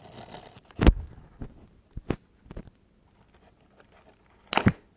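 Handling noise from unplugging a red battery connector inside a foam RC plane's fuselage: a brief rustle, a sharp knock about a second in, a few lighter clicks, and another burst of knocks near the end.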